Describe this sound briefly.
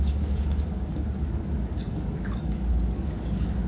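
A person chewing a mouthful of seafood with lips closed, with a few soft wet mouth clicks scattered through, over a steady low hum.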